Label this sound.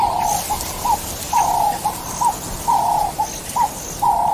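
dove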